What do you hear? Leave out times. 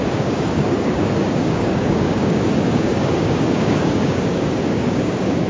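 Pacific Ocean surf breaking on the beach: a steady rush of waves that swells gently a few times.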